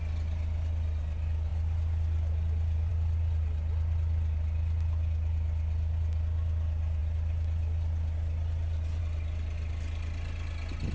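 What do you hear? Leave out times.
Toyota 2F 4.2-litre inline-six engine idling steadily.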